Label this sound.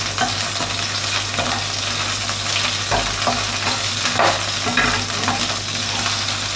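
frying food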